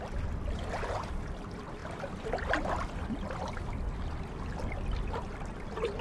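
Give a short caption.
Small waves on a glacial meltwater lagoon lapping and splashing at the shoreline, in irregular splashes of varying strength over a steady low rumble.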